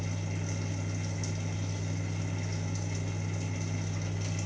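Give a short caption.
Aquarium pump humming steadily, with water bubbling at the tank's surface.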